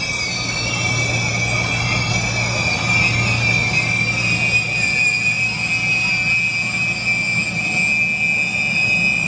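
Stainless-steel passenger cars rolling slowly past at close range, with a low rumble and a steady high-pitched metal squeal from the wheels as the train slows to arrive.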